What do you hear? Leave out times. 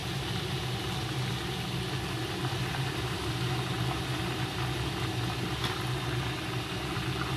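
Tilapia pieces shallow-frying in hot oil in a stainless frying pan: a steady sizzle with a few small pops, over a low steady hum.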